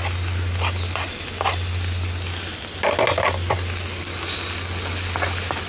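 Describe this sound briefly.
Diced bacon frying in a hot pan on a gas camping stove, a steady sizzle over a low hum.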